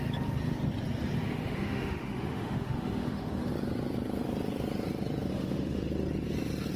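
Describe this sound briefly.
A vehicle engine running steadily on the move, with road and wind noise.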